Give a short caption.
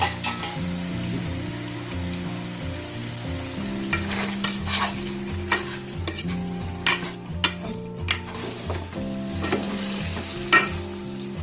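Pork mesentery sizzling in its own rendered fat in an aluminium pot, the broth almost boiled away. A metal slotted spoon stirs and turns the pieces, scraping and clicking against the pot again and again.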